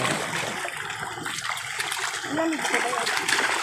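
Milkfish thrashing and crowding at the surface of a fishpond during harvest, keeping the water splashing and churning steadily.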